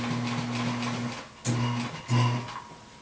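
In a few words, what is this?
sewing machine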